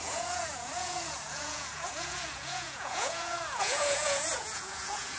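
Electric motor of a radio-controlled speedboat whining on the water, its pitch rising and falling again and again about twice a second, with a brief hiss about four seconds in.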